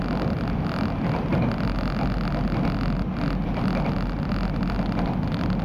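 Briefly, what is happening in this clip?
Running noise heard inside a local train travelling at speed: a steady low rumble of the wheels on the rails, with a few faint clicks now and then.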